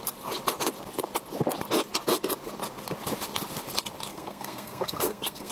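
Sauce-covered kiln-roasted chicken being torn apart by gloved hands, close-miked: a quick run of sticky clicks, crackles and wet tearing.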